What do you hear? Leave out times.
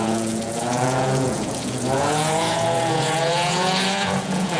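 Rally cars, a Mini and a Renault Clio among them, driving a twisty stage: the engines rev up and fall back again and again through gear changes and corners.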